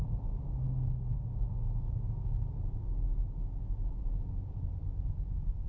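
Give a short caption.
A Chrysler 300 SRT's 6.4-litre Hemi V8 heard from inside the cabin under a steady rumble of road noise.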